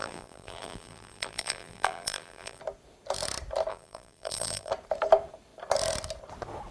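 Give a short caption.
Hand ratchet wrench clicking in short runs as bolts are tightened on a steel ATV plow mount, among light metal clinks of tools and parts.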